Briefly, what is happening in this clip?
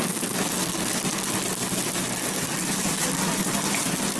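Sheets of pastry dough sizzling on a hot flat-top griddle: a steady crackling sizzle.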